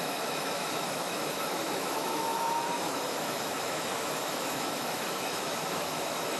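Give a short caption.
Aircraft-carrier flight-deck noise: a steady rush of wind and machinery.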